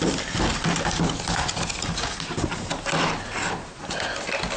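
A cardboard retail box being worked open by hand: scattered scrapes, taps and rustles as the inner packaging is slid out, with one louder scrape about three seconds in.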